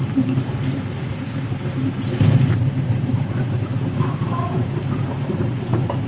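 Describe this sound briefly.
Beaten egg with shallots sizzling steadily in a hot non-stick frying pan.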